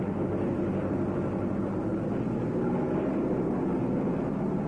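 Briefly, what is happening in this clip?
A motor yacht's engine running steadily under way, a constant drone with water rushing past the hull.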